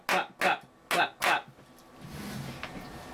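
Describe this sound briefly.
Hand clapping.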